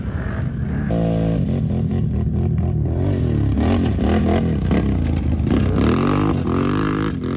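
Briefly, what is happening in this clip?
ATV engines revving and accelerating on a dirt track, their pitch rising and falling again and again as the throttle is worked.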